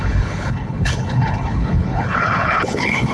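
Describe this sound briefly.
Car interior noise on the move: a steady low rumble of engine and tyres heard from inside the cabin.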